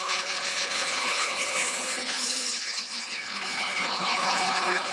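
Several radio-controlled model unlimited hydroplanes racing, their small high-revving engines whining together at different pitches that rise and fall as the boats run the course.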